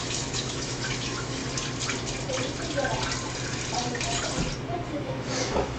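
Water running faintly from a kitchen faucet into a sink, with small knocks and clinks of washing up and one sharper clatter near the end.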